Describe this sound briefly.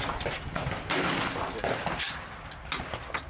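Shotgun shots on a five-stand clay course: several sharp reports and knocks over a steady low rumble.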